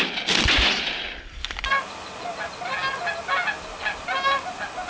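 A few sharp shotgun bangs in the first two seconds, then Canada geese honking in a string of short, repeated calls.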